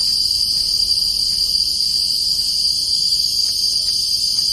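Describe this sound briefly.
A steady, high-pitched chorus of tropical forest insects that runs without a break, with faint voices heard now and then.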